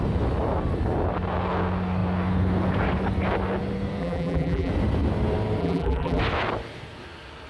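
4x4 vehicles driving on beach sand: steady engine rumble and wind noise, with a few short louder gusts. The noise drops off suddenly near the end.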